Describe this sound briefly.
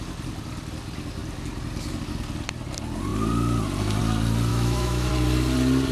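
Yamaha R6 sport bike's inline-four engine running at low revs as the bike rides in and pulls up close.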